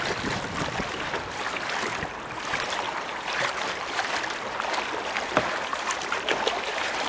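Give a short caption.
Water splashing and lapping from kayak paddle strokes close to the microphone, in many short irregular splashes, with wind buffeting the microphone.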